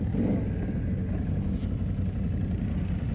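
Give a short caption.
Can-Am Renegade 800 quad's V-twin engine running close up, ticking over steadily and revved up several times.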